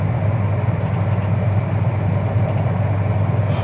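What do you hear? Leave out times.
Steady low background hum, with a few faint computer-mouse clicks scattered through it as a list randomizer is re-run.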